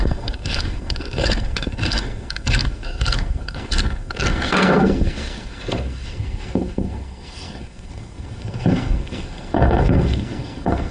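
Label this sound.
wood carving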